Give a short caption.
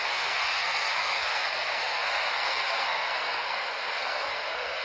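Jet engines of a Boeing 747 freighter rolling down the runway after touchdown, spoilers up.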